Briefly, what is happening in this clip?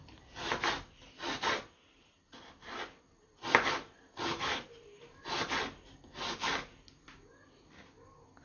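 A kitchen knife slicing through a peeled onion onto a wooden chopping board.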